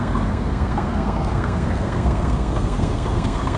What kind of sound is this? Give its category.
Sound effects > Vehicles